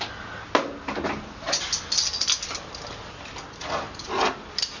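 Handling noises around a portable gas grill: a sharp knock about a second in, then short hissy scrapes and rustles.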